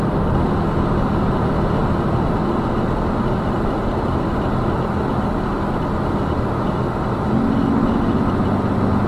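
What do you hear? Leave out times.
Vehicle driving on a wet road, heard from inside the cab: a steady engine hum over tyre and road noise.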